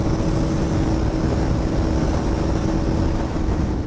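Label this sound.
motorcycle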